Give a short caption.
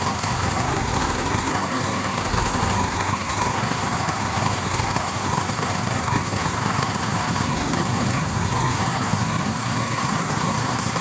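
Small Honda engine of a wooden river boat running steadily under way.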